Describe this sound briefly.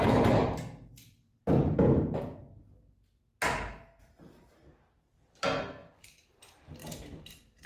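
18-gauge sheet-steel rocker panel being pushed and slid into place against the car's lower body by hand: metal scraping and rubbing on metal, with several knocks.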